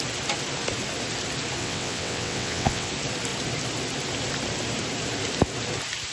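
Waterfall pouring into a rock pool close by: a steady, dense rush of water, broken by two sharp clicks about two and a half and five seconds in. The rush thins a little near the end.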